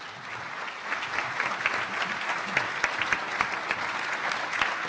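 Audience applauding at the end of a talk: many hands clapping, swelling about a second in and holding steady.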